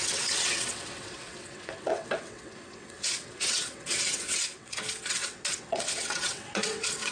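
Broth poured from a plastic measuring jug into a hot pot of noodles and cabbage, hissing for about two seconds and then fading. After that come separate knocks and scrapes as the jug and a wooden spoon touch the enamelled pot and the spoon stirs the noodles.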